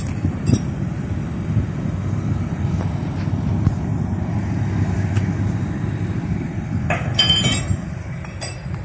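Steady low rumble of heavy site machinery, with sharp metal-on-metal clinks from work on a steel tunnel boring machine: a couple just after the start and a loud cluster of clinks near the end.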